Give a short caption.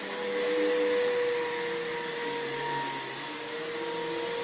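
Bissell 6583 upright vacuum cleaner running on carpet: a steady motor whine under a rush of air, swelling and dipping as it is pushed back and forth.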